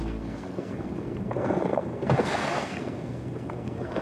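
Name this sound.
wind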